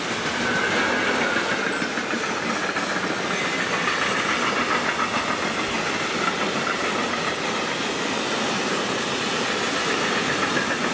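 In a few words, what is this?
train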